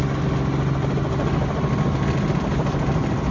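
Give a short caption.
Helicopter running steadily while set down on the ground, its engine and rotor making a constant low drone with no change in pitch.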